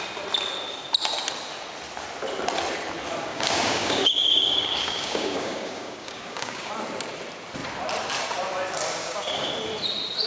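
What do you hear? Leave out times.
Indoor floor-hockey play in a reverberant sports hall: sneakers squeak sharply on the floor, sticks click against the ball, and players' voices call out in the background.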